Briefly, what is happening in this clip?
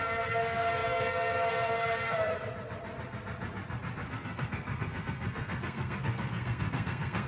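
Steam locomotive whistle sounding a long chord-like blast.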